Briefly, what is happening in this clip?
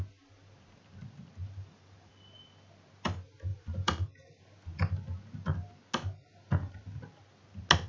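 Computer keyboard keys clicking in scattered, irregular keystrokes, with a low steady hum underneath.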